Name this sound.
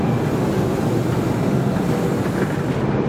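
printer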